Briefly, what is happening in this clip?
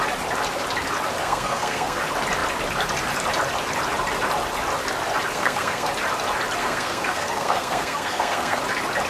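Steady rain falling, with many small drop impacts heard close by.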